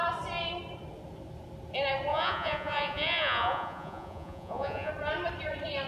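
Speech only: a woman speaking in short phrases with pauses between them.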